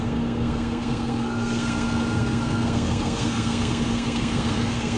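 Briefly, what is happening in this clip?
Steady hum of a running Yoder YS640 pellet smoker, its fan motor holding one low, even tone.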